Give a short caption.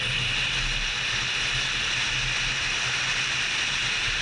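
BMW M5 F90 driven fast on the road: a steady rush of wind and road noise, with the car's V8 running underneath.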